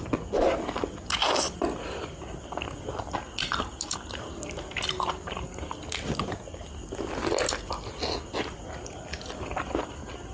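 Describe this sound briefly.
Close-miked eating: chewing and biting on mouthfuls of rice and curry eaten by hand, an irregular run of wet clicks from the mouth.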